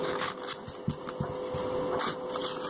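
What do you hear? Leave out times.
Hand-wrapped paper being unwrapped: rustling and crinkling with scattered small crackles and tears as the layers are pulled apart.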